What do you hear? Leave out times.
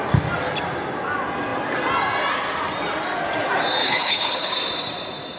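Indoor volleyball match: the crowd chatters and shouts, echoing in a large sports hall, under the sharp hits of the ball and squeaks and thuds of play. Several short, shrill whistle blasts come through at intervals.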